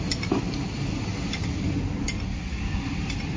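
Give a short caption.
Metal engine parts and hand tools clinking and tapping as they are handled during engine assembly: scattered light metallic clicks.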